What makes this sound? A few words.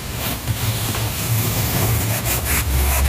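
cloth rubbing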